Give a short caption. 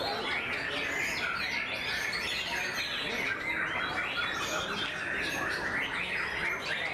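Many white-rumped shamas singing at once: a dense, steady mass of overlapping whistled phrases with no pause.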